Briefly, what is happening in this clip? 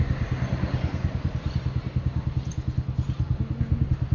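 Motorcycle engine idling with a steady, fast low pulse, with louder noisy rushes at intervals over it.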